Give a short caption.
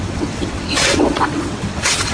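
Close-up mouth sounds of a person eating pancit noodles: soft wet smacks and chewing.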